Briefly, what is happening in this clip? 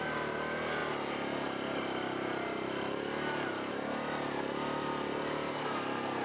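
ATV engine running under way, its pitch rising and falling with the throttle.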